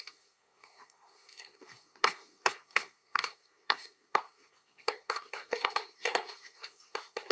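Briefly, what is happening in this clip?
Close-up eating sounds of a person chewing a mouthful of pasta: wet chewing in quick irregular bursts, with fork clicks against a plastic bowl.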